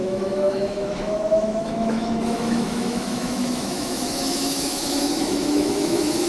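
Tobu 8000 series electric train pulling out of the station, its traction motors whining in several tones that climb slowly in pitch as it gathers speed. A steady hiss of running noise sets in about two and a half seconds in, and the whole sound grows louder.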